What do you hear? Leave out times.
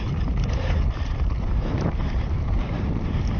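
Canyon Sender downhill mountain bike ridden fast down a dirt trail: heavy wind rush over the microphone, tyres running on dirt, and the bike clattering and knocking over bumps and roots.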